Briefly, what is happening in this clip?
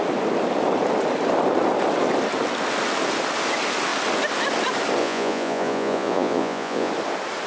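Ocean surf washing in over the shallows: a steady rush of breaking waves and foam, with wind on the microphone.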